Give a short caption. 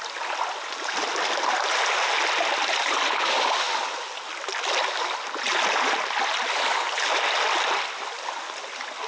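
Small sea waves washing in over low rocks and a coarse sandy beach, each one a rush of surf that swells and fades.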